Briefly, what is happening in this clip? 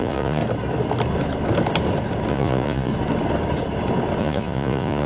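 Yarn ball winder turning as yarn is wound into a cake, the yarn drawn through a yarn counter.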